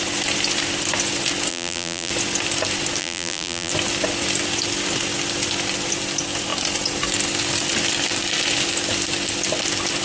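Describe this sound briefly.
Egg-coated cauliflower pieces sizzling and crackling in hot oil in a frying pan, with scattered taps and scrapes of a wooden spatula as they are turned and lifted out. A steady low hum runs underneath.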